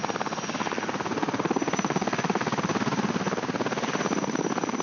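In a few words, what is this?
helicopter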